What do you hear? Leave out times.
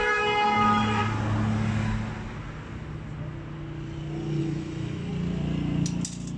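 A motor vehicle passing by: engine noise swells.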